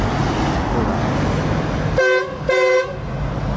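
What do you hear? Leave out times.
Heavy trucks passing close by with engines running and steady road rumble.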